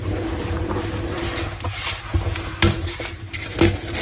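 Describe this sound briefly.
Molded pink gym chalk being crunched: an irregular run of crisp crunches and crumbling crackles, with a few sharper snaps standing out, over a steady low hum.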